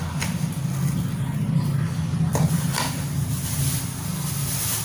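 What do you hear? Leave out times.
A spoon stirring sugar into simmering tea in a saucepan, knocking against the pan in several sharp clinks, over a steady low hum.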